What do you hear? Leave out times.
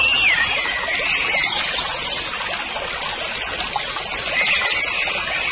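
Birds chirping in several short bouts over a steady trickling of running water.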